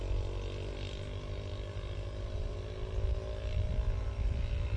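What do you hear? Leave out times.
A distant engine drones steadily.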